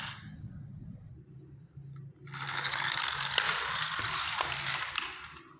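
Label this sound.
toy car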